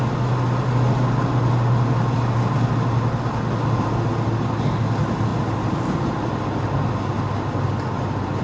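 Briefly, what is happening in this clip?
Steady road noise heard from inside a car driving on a wet highway: a low engine hum under the hiss of tyres on the wet road.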